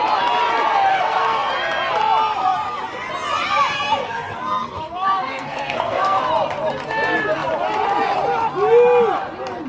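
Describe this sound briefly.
Many voices shouting and cheering at once, none of it clear words.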